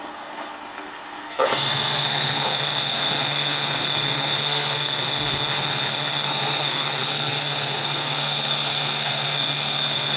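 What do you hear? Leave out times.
Philips SensoTouch 3D rotary shaver in its Jet Clean base, a small electric motor running with a steady whir as the unit cleans.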